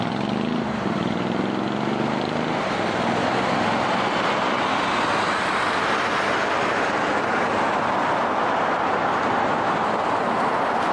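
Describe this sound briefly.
Jet engines of a Boeing 777-200ER airliner at takeoff power during the takeoff roll and climb-out.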